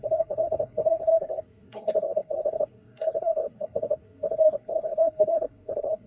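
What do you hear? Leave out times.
Morse code (CW) sent on a homemade 3D-printed single-lever paddle, heard as the Yaesu transceiver's sidetone: one steady mid-pitched beep keyed rapidly into dits and dahs, with a few sharp clicks.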